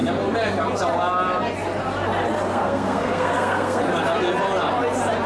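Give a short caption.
Many people praying aloud at the same time, their voices overlapping into steady, continuous chatter.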